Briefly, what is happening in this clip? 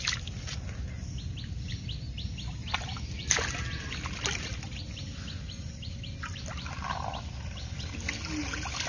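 Waterside outdoor ambience.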